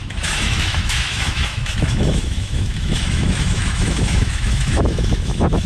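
Wire shopping cart rolling across parking-lot asphalt, its wheels rumbling and basket rattling, with wind buffeting the microphone. It starts abruptly just after the beginning.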